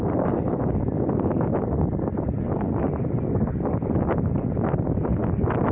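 Wind buffeting the microphone, a steady loud rumble with no breaks, with a few faint ticks in the second half.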